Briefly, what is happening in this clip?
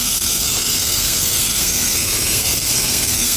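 Steam cleaner jetting through a round nylon brush attachment as it scrubs a foamed plastic door panel.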